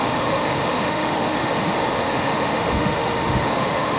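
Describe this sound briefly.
Bee vacuum running steadily, its suction motor drawing honey bees off a glove into the hose, with a few soft low knocks from handling.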